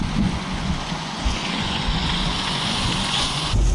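Wind on the microphone: a steady low rumble with an even hiss above it.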